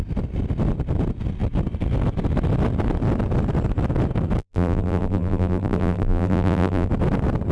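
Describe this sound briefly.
Aprilia SR 150 scooter riding along at speed: engine and road noise under heavy wind rumble on the microphone.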